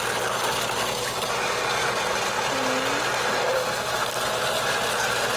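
Small electric motor of an egg-spinning decorator running with a steady hum as it turns an egg for painting.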